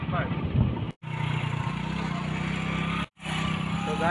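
Motorcycle engine running steadily while riding, with wind noise on the microphone. The sound drops out completely twice, briefly, about a second in and near the end.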